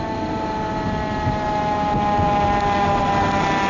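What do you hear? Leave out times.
A 1995 KME pumper fire engine passing on a call.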